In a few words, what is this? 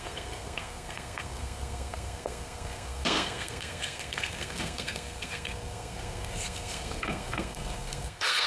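cordless drill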